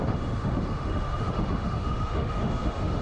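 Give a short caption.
Wind rushing over the microphone while riding an electric bike, with the faint whine of the bike's electric motor rising slowly in pitch as it gathers speed.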